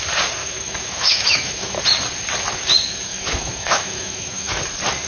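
Footsteps crunching on a path deep in dry fallen bamboo leaves, at a steady walking pace, over a steady high-pitched tone. A few short high chirps come about one and a half to three seconds in.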